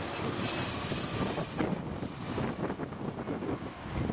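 Boeing 757 jet engines on final approach passing close by, a loud steady rush of engine noise whose hiss thins out near the end, with wind buffeting the microphone.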